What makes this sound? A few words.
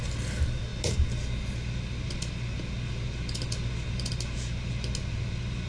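computer mouse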